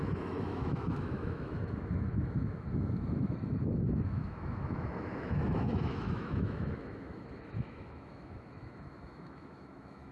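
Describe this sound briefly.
Wind buffeting the microphone in irregular gusts.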